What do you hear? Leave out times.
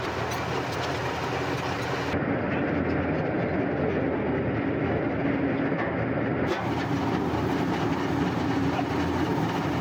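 The heavy engine of a borewell drilling rig running loud and steady under a constant mechanical rushing noise.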